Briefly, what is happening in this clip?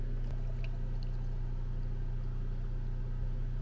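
Hot elderberry tea poured from a glass carafe into a glass mason jar.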